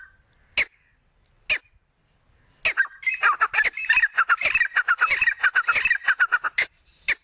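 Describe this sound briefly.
Female grey francolin calling.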